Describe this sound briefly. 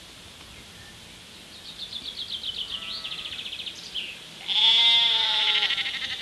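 Sheep bleating.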